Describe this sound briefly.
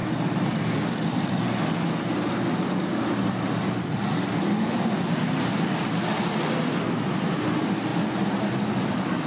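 Several demolition derby cars' engines running and revving in a loud, steady din, their pitch rising and falling as they drive.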